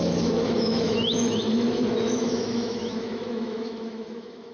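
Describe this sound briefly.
Honeybees buzzing steadily in a dense hum.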